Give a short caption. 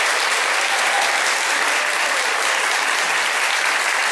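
Audience applauding steadily.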